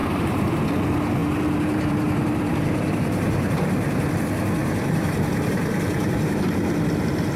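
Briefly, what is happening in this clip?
Versatile 305 tractor's diesel engine running steadily under load while pulling a Case IH 8575 big square baler, the baler's machinery running with it, with a steady hum that swells and fades a little.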